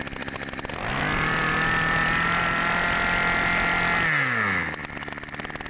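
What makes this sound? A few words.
brush cutter engine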